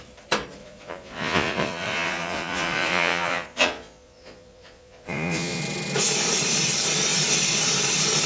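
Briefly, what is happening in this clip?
A few clicks and light knocks.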